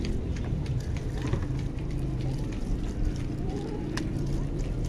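Gloved hands handling pomegranates in a plastic crate: scattered small clicks and knocks of fruit and peel against the plastic, with one sharper click about four seconds in.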